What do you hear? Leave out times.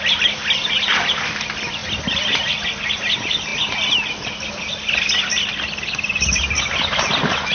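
Wild birds chirping and chattering in a dense, rapid chorus.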